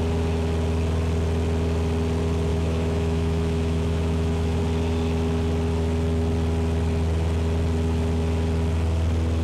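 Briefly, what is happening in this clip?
A Cessna light aircraft's piston engine and propeller running steadily in flight, heard loud inside the cabin.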